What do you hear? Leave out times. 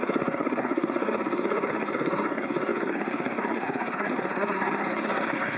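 Ingersoll Rand T30 two-stage reciprocating air compressor running, its belt-driven pump chugging in a fast, steady rhythm alongside its electric motor.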